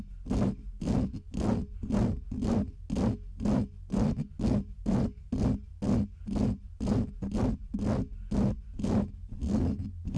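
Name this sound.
mic scratching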